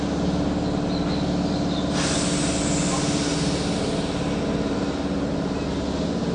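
Keihan electric commuter train standing at a platform, its onboard equipment giving a steady hum. About two seconds in, a hiss of released air starts and slowly fades, typical of the air brakes releasing or the door engines before departure.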